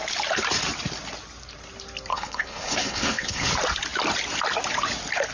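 Water splashing and trickling in a hole through the ice as a hooked herring is pulled up out of it, with a quieter spell about two seconds in.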